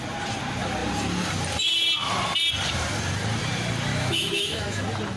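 Busy street ambience of traffic rumble and background voices, with two short horn toots about one and a half seconds in and a fainter one later.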